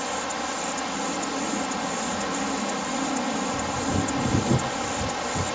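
A high-pitched insect chorus: a steady shrill buzz broken by brief dropouts, with a few low rumbles about three and a half seconds in.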